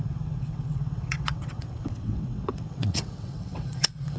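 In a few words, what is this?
lighter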